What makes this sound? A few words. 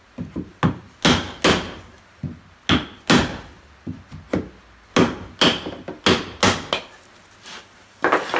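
hammer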